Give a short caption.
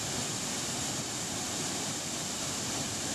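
Waterfall in full flow plunging into its plunge pool: a loud, steady, unbroken rush of falling and churning water.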